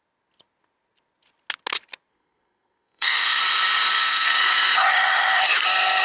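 A few light clicks of tools being handled. Then a handheld electric heat gun runs for about three and a half seconds, its fan blowing with a steady whine, and switches off abruptly while aimed at freshly soldered wires.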